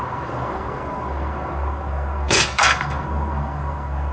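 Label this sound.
paintball marker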